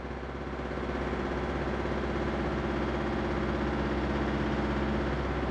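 Steady low machine hum, like an engine or motor running, growing slightly louder with a low pitched drone about half a second in and easing near the end.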